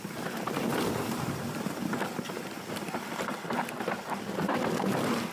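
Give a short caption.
Santa Cruz Bronson full-suspension mountain bike descending a dirt singletrack: steady tyre noise on the dirt with frequent rattles and knocks from the bike over bumps.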